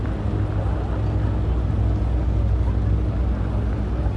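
Low, steady drone of vaporetto waterbus engines on the canal, with a faint murmur of voices over it.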